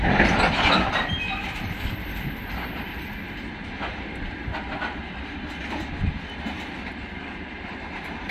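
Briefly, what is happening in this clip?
Freight train of open gondola cars and covered hopper cars rolling past, its wheels clicking over the rail joints.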